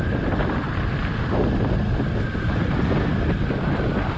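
Steady wind buffeting on the microphone of a moving motorcycle, with the bike's engine running underneath.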